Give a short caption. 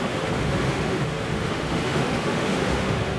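Rain falling on a car window.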